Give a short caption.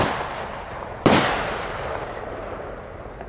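Funke Super Gemini double-bang skyrockets fired one after another.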